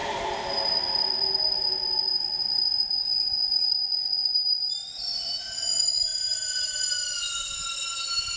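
JR Kyushu 821 and 817 series electric train slowing to a stop at a platform. A falling motor whine fades early on, a single high squeal sets in about half a second in, and from about halfway several shrill overlapping squeals sound together as the brakes bring the train to a halt.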